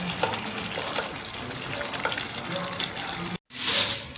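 Pot of thick fried beans in palm-oil sauce simmering, a soft bubbling hiss with a few faint plops. About three and a half seconds in, the sound cuts out for a moment and a short hiss follows.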